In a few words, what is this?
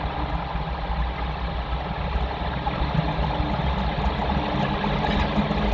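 ambient noise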